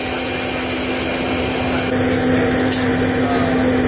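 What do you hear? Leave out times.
Steady hum and whine of a parked C-130 transport aircraft's turbine running, with a strong steady tone under a hissing rush.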